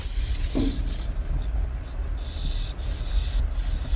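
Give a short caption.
Ryukyu robin nestlings calling in the nest: a run of short, high, hissy calls with brief gaps between them, over a low steady rumble.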